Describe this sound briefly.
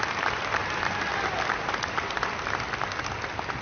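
A large audience applauding, many hands clapping at once.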